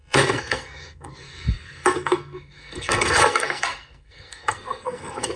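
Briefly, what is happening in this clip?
Wall-mounted McKay lever can crusher flattening beer cans one after another.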